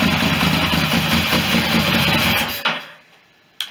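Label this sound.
motorcycle engine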